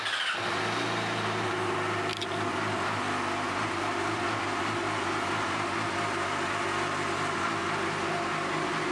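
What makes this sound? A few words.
motorcycle engine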